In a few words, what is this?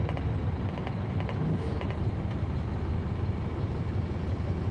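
bus engine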